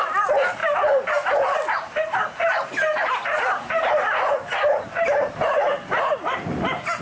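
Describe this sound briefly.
A pack of hunting dogs yelping and barking without pause, many short high calls overlapping.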